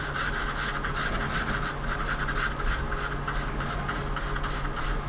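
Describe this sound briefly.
A paintbrush scratching and rubbing across paper in runs of short, repeated strokes as acrylic paint is dragged on, over a steady low hum.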